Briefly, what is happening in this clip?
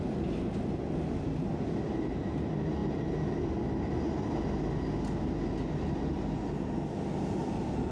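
Stockholm metro C14 car running at speed, heard from inside the car: a steady rumble of wheels on rail.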